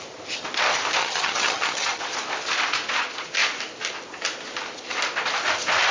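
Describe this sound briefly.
Gordon Setter puppies scrambling and play-fighting on the floor: quick clicks and scratches of claws with scuffling and rustling.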